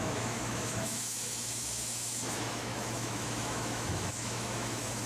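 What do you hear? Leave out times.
TRUMPF laser cutting machine running while cutting sheet metal: a steady hum under a hiss of cutting gas.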